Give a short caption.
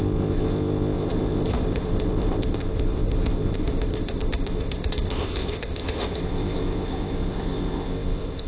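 Car driving, heard from inside the cabin: a steady low engine and road rumble with a constant hum.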